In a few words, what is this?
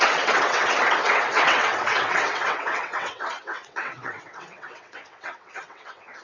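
applause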